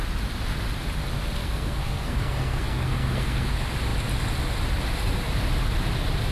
海埔路229巷, Xiangshan Dist., Hsinchu City - On the coast
On the coast, Sound of the waves, Birds sound, Far fighters take off, Binaural recordings, Sony PCM D100+ Soundman OKM II